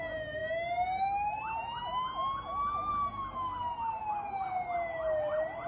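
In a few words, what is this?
ambulance siren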